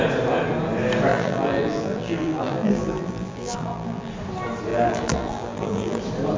Weingarten, Deutschland - Waiting at the foyer
Waiting for an event to start, drinking a beer and watching the scene
glas, noise, speaking, people, waiting, background, talking
Weingarten, Germany